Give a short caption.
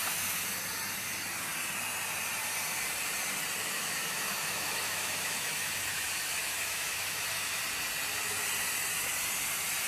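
Pump-fed hose spray nozzle hissing steadily as it sprays a fine mist of fertiliser solution, its pitch wavering slightly as the spray moves.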